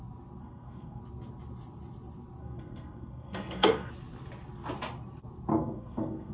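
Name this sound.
makeup items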